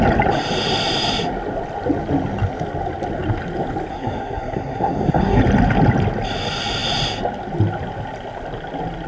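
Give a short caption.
Underwater scuba breathing through a regulator.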